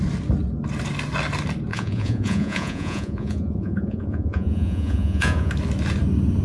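Rustling and scraping as a portable butane camping stove and its pan are handled, with one sharp click about five seconds in, over a steady low hum.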